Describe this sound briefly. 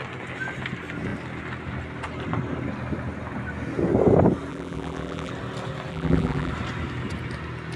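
A vehicle engine running steadily with a low hum, with a few louder rushes of noise breaking over it.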